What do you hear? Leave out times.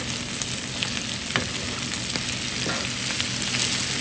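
Onions, green peppers and bacon sizzling steadily as they fry in rendered bacon fat in a pan, with a few light clicks of metal tongs against the pan as they are stirred.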